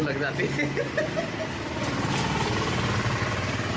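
A motor vehicle's engine running steadily close by, taking over from about a second in, with voices talking over the first second.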